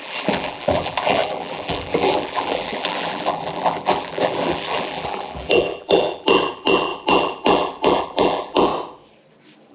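Hand-tool work on an aerated concrete (Ytong) block: first irregular scraping and knocking, then, about five and a half seconds in, a run of about nine sharp, evenly spaced strokes, roughly three a second, each with a short metallic ring.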